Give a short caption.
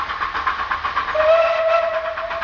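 Steam locomotive No.7 Beatrice working a train, its rhythmic exhaust beats growing steadily louder as it approaches.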